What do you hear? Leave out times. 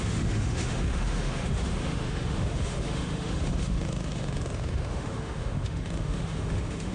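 Steady outdoor street noise dominated by an uneven low rumble, with a few faint clicks.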